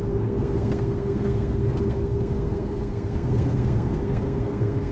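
Toyota RAV4 driving up a winding summit road, heard from inside the cabin: a steady drone of engine and tyre noise.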